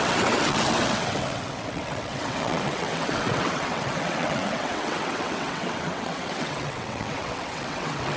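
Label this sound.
ocean waves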